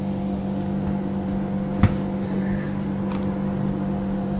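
Steady multi-tone hum inside the carriage of a Transperth A-series electric multiple unit, over a low rumble, with one sharp knock about two seconds in.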